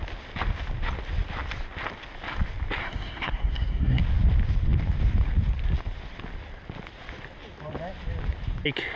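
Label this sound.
footsteps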